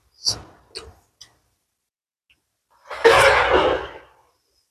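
Eating noises from a man eating rice and salted fish by hand: a few soft mouth clicks and smacks, then about three seconds in one loud breathy mouth sound lasting about a second.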